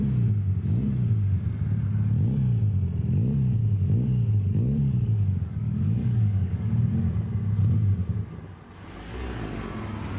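Honda Grand motorcycle engine, which the owner calls a two-cylinder, revved in quick repeated throttle blips, about one rise and fall every three-quarters of a second, then running more steadily. About nine and a half seconds in, a loud rushing noise covers it for a couple of seconds.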